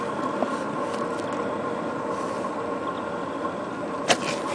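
An engine idling steadily with a low, even hum, and a single sharp click a little after four seconds in.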